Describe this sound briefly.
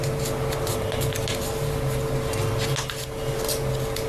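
Sheet of origami paper being folded and creased by hand: faint rustles and several sharp, crisp ticks as the folds are pressed.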